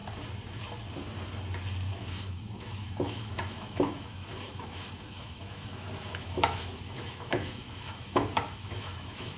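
Chopped onions sautéing in hot oil in a pan with a steady, soft sizzle. A spatula stirring them scrapes and clicks against the pan now and then, the sharpest click a little past halfway.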